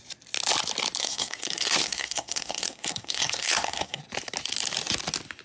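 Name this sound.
foil wrapper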